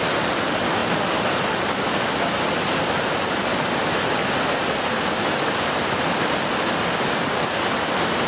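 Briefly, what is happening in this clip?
Mountain river whitewater rushing and cascading over boulders: a loud, steady rush of water.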